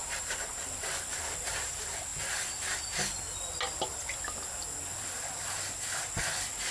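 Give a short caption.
Insects droning steadily in a high, even tone.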